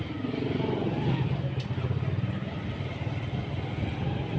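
Small motorcycle engine running as the bike is ridden slowly, heard from the rider's seat, its exhaust putting out rapid even pulses that grow a little louder about a second in.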